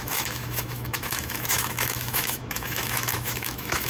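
Paper receipts crinkling and rustling as they are handled and put away, a run of short, irregular crackles.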